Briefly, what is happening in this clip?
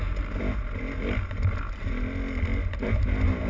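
Motorboat engine running steadily, with wind rumbling on the microphone.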